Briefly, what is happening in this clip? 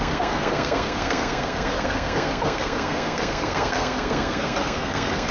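Steady rain falling: a dense, even hiss with many individual drops hitting close by.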